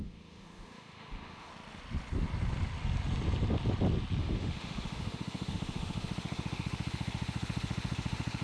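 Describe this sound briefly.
Brixton Felsberg 250 motorcycle's single-cylinder engine: the bike rides in and stops.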